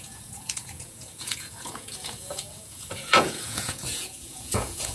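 Puppies eating from a plate, with small scattered clicks of chewing and lapping. A loud sharp knock comes about three seconds in, and a softer one near the end.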